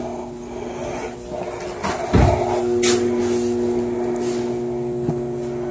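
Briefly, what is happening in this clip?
A few scattered sharp knocks and clicks.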